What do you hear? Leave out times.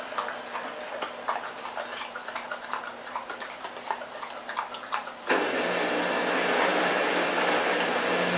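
Shar-Pei puppy chewing raw chicken ribs: irregular wet crunches and sharp clicks of bone between its teeth.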